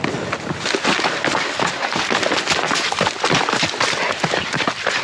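Trail-running footsteps: shoes striking a dirt and stony mountain path in an uneven patter of short thuds, several a second, with a faint rustle of movement between.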